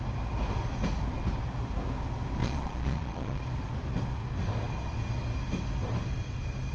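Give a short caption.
Diesel rail vehicle running along the track at speed: a steady low running rumble with a thin whine over it and scattered light clicks from the rails.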